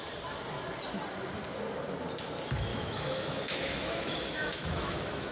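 Basketballs bouncing on a hardwood court in a large sports hall: several separate thuds and sharp knocks, with short high squeaks in between and a background of voices across the hall.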